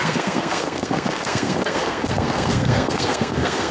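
Footsteps crunching in deep fresh snow, soft irregular crunches with a louder low thump about three seconds in.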